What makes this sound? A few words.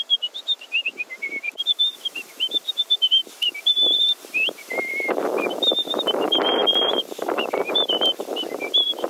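whistling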